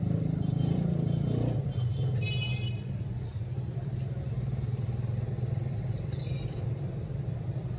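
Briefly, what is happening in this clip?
Busy street ambience: a steady low rumble of traffic with indistinct voices, and now and then the short ringing clink of steel spoons and plates being handled.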